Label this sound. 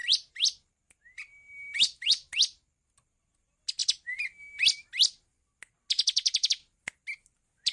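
prinia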